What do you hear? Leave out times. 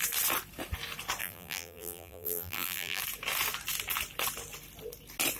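Bubble wrap and plastic packaging crinkling and rustling in irregular bursts as hands handle a bubble-wrapped bundle of metal frame bars.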